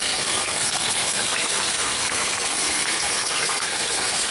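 Soft, steady sound of running water, a trickling stream used as a background ambience.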